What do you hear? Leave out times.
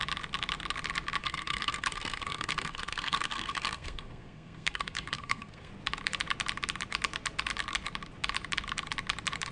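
Fast, continuous typing on an Akko ACR Pro 75 gasket-mount mechanical keyboard fitted with Akko CS Crystal linear switches and PBT double-shot ASA-profile keycaps: a dense run of soft keystroke clacks.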